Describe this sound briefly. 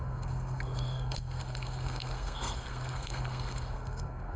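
Baitcasting reel being handled while its drag is set.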